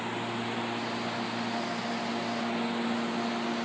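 CPTM electric commuter train standing at the platform. Its air-conditioning and auxiliary equipment give a steady hum and whir with a few held tones.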